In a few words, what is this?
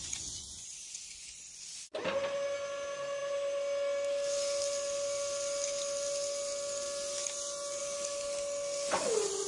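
toy tractor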